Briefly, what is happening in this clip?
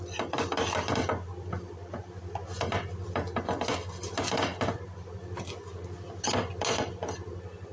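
Table knife cutting through a cauliflower-stuffed paratha on a ceramic plate, the blade scraping and clicking against the plate in irregular strokes, over a steady low hum.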